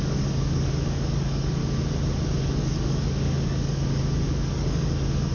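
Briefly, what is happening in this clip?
Helicopter in flight: a loud, steady drone of rotor and engine with a strong low hum.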